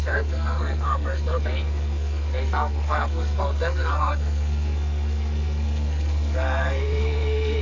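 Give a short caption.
Diesel truck engine droning low inside the cab while driving.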